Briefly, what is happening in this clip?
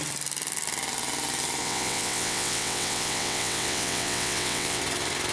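Several old racing tractors' diesel engines running together as they drive along the course, the engine note rising and falling as they accelerate and ease off.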